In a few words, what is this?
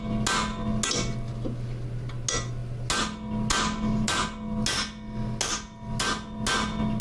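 hammer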